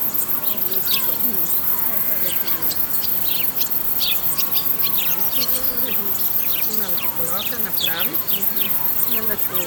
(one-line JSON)
{"title": "sheep crickets birds seagull ppl", "latitude": "44.43", "longitude": "15.06", "altitude": "-1", "timezone": "Europe/Berlin"}